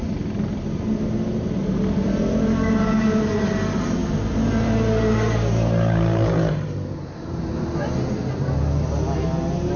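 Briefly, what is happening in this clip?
Indistinct voices talking.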